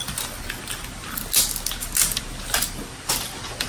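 Snow crab legs being cracked and pulled apart by hand: a few sharp shell cracks and clicks, the loudest about one and a half seconds in.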